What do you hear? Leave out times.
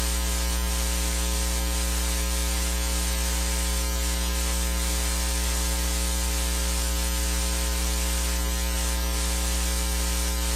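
Steady electrical mains hum: a low drone with a row of fainter higher tones, over a faint hiss.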